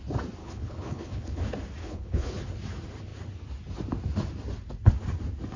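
Cotton fitted sheet rustling and scraping as it is pulled over a mattress corner and tucked under, with scattered small knocks and one sharper thump about four and a half seconds in.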